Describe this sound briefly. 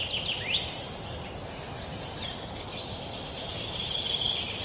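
Eurasian three-toed woodpecker nestlings begging from inside the nest hole.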